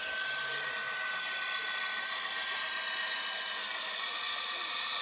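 Hydraulic pump of a radio-controlled Volvo excavator model running with a steady mechanical whine as it works its grab arm. The strongest high tone in the whine stops about four seconds in.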